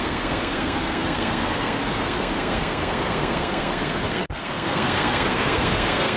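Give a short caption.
Steady rush of a waterfall and stream running over rocks.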